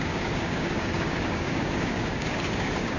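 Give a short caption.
Fast mountain river rushing over a rocky bed: a steady, even water noise.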